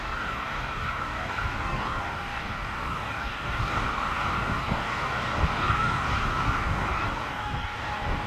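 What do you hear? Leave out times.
Triumph Bonneville T120's 1200 cc parallel-twin engine running on the move, mixed with wind and road noise.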